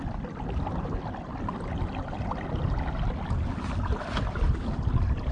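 Water moving along the hull of a sit-on-top pedal kayak under way, with a low, uneven wind rumble on the microphone and a few small splashes.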